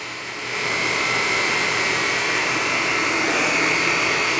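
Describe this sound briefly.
Shark Apex Powered Lift-Away DuoClean Zero-M vacuum running with its power nozzle pushed over a low-pile rug.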